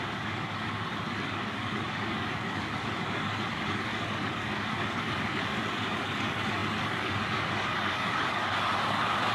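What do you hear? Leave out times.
Claas Lexion 770TT TerraTrac combine harvester running under load as it harvests wheat: a steady mechanical noise with a faint high whine.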